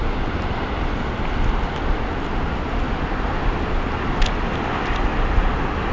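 Wind buffeting the microphone outdoors: a steady low rumble under an even hiss, with no other distinct sound.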